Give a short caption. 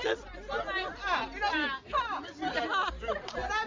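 Speech only: people talking loudly, voices overlapping in lively group chatter.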